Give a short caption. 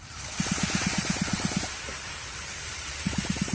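Onions and red bell pepper strips sizzling in hot oil in a nonstick frying pan.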